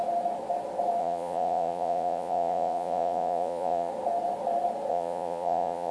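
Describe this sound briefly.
Morse code (CW) received on a Yaesu FTdx1200 HF transceiver on the 80-metre band: a single beeping tone of about 700 Hz keyed in dots and dashes over steady band hiss, a station calling CQ.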